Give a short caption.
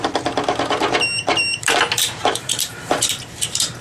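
Tennis racket being strung on a stringing machine: the string is pulled through the frame's grommets in a few long noisy draws, among many sharp clicks and taps of the metal clamps and the string against the frame.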